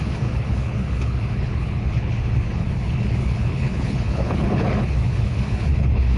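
Car cabin noise while driving through heavy rain on a flooded road: a steady low rumble of engine and tyres under a hiss of rain and water, with a brief swish about four and a half seconds in.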